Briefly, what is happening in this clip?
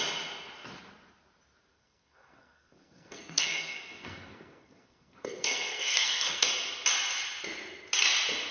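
Steel foil blades clicking, ringing and scraping against each other in quick flurries as parries search for the blade and ripostes follow.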